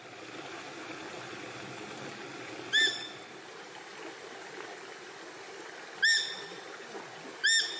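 Otter calling with three short, high, arching whistles: one about three seconds in, then two near the end. Behind them is a steady rushing of water.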